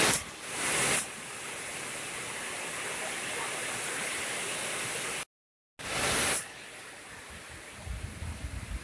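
Heavy rain falling on a pond's surface, a steady hiss, with loud rushing bursts at the start and again about five and a half seconds in, just after the sound drops out for a moment. Low rumbling near the end.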